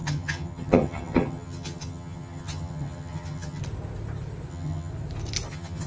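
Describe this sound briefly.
Shells of hard-boiled eggs cracking and being picked off by hand: irregular small crackling clicks, with a few louder cracks late on.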